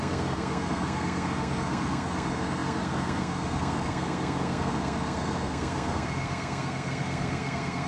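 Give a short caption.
Mobile crane's diesel engine running steadily while it holds and turns a steel boat hull.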